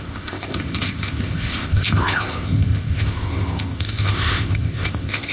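Scattered clicks, taps and knocks of gear being handled on a bass boat's deck, over a steady low motor hum.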